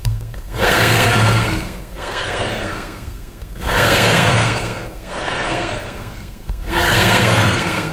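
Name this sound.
breathing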